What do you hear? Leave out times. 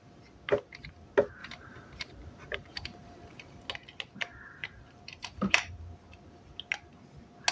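Irregular small clicks and taps of plastic toy-train parts being handled and fitted together on a tabletop.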